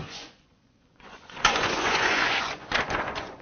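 A sheet of self-stick Post-it easel-pad paper being torn off the pad: one paper rip of about a second, past the middle, followed by a few short crackles of the loose sheet being handled.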